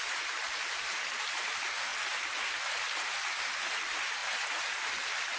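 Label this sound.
audience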